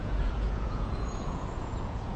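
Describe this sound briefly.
City street traffic: a steady low hum of passing vehicles.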